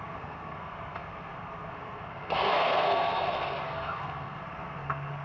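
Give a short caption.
Engine idling steadily.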